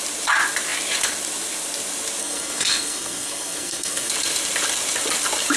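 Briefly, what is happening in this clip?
Sliced onions and butter sizzling steadily in a skillet, with a spoon clacking and scraping against the pan and the soup can.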